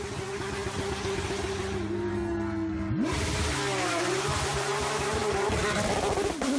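Porsche 911 race cars' flat-six engines running hard as they pass at speed. The engine pitch dips and climbs back up twice, about a third of the way in and again near the end.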